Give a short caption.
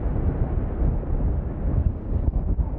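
Basaltic lava fountain erupting: a continuous low rushing noise that wavers in loudness without a break.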